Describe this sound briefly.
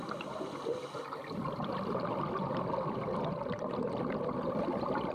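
Scuba divers' exhaled bubbles gurgling and rumbling underwater, in long stretches broken by brief lulls between breaths.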